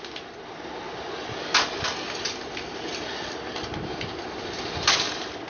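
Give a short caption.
Remote-control toy car's small electric motor whirring steadily as it drives over a tile floor.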